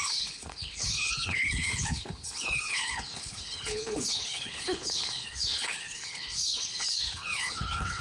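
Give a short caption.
Several kittens meowing over and over, short high-pitched calls that overlap one another.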